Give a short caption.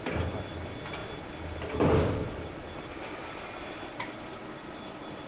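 CNC metal spinning lathe running with a steady hum and a faint high whine while forming a metal tube into a silencer shell.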